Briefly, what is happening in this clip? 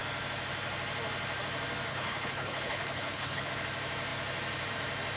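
An engine idling steadily: a constant low hum that does not change.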